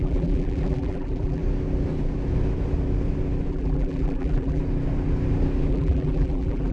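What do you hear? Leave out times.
Aprilia RSV4 1100 Factory's V4 engine holding steady revs at cruise in sixth gear, under heavy wind rush from riding at highway speed.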